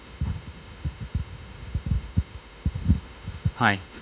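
Irregular low, muffled thumps and bumps of a microphone being handled, several a second, as the microphone changes hands for the next question.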